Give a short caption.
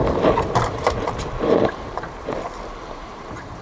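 A series of knocks, taps and scrapes as a freshly caught grey triggerfish is swung aboard and handled on a boat.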